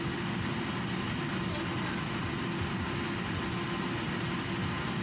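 Central air-conditioning blower coming on suddenly, then running steadily with a low hum and an even rush of air.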